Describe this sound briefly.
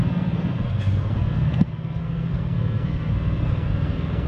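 Diesel engine of a 2005 Blue Bird Vision school bus running under way, heard from the driver's seat, with road and cabin noise. It is a steady low drone whose pitch changes in steps a few times.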